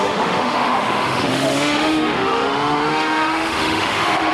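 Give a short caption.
Engines of several banger-racing vans running and revving at changing pitches as they race past.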